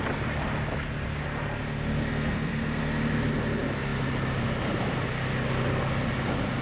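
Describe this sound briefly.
ATV engine running steadily while riding a dirt trail, with wind buffeting the microphone and frequent small jolts and rattles from the rough ground.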